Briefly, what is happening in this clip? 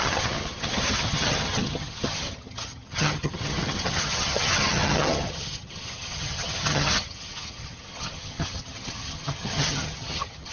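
Plastic wrapping and bin bags crinkling and rustling in irregular bursts as hands rummage through a dumpster, with a few sharp knocks among them.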